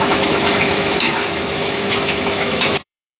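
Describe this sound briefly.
Kitchen sounds: a steady sizzling hiss with small crackles over a low hum, with two sharp metal clinks of utensils.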